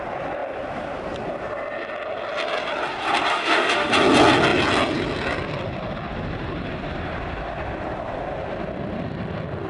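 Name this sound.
jet engine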